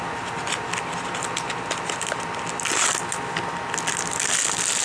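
A small cardboard toy-car box being opened and its plastic-wrapped contents handled: crinkling and rustling of card and plastic, briefly about three seconds in and again, louder, near the end.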